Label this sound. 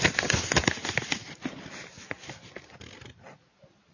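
rustling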